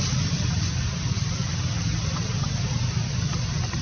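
A steady low engine drone, like a motor idling, under a constant hiss.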